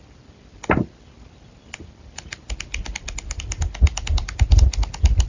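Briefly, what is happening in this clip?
Pages of a hand-drawn paper flipbook flicking off the thumb in quick succession.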